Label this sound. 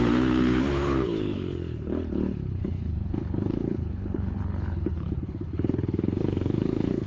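motorcycle engine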